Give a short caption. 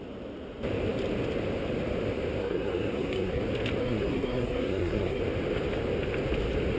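Surf washing over a shingle beach: a steady rushing noise with scattered clicks of stones.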